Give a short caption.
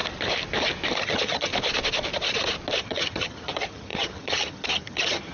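Dry birch bark being rubbed, peeled and scraped by hand as fire tinder: quick scratchy strokes.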